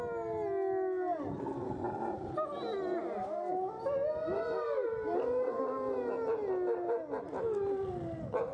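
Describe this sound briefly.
Several wolves howling together in a chorus: long overlapping howls at different pitches that rise and fall.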